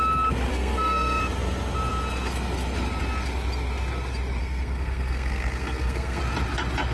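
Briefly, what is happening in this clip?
Mobile rock crushers and heavy diesel machinery running with a steady deep rumble.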